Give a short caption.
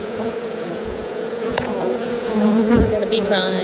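Many honeybees buzzing steadily in a close swarm, broken by several sharp knocks.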